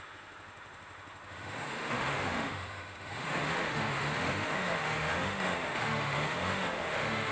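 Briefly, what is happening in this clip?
Honda Vario 125 scooter's liquid-cooled single-cylinder engine idling and being revved by hand on the throttle.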